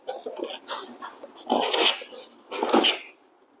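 Cardboard packing cushion being pulled up out of a cardboard shipping box, scraping and rubbing against the box walls in a series of noisy bursts, loudest about two and three seconds in.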